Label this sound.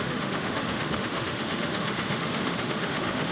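food pouch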